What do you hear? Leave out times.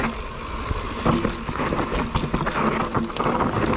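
Mountain bike riding down a dry dirt singletrack: knobby tyres rolling over dirt and leaf litter, with the bike clattering and knocking over bumps and wind rumbling on the microphone.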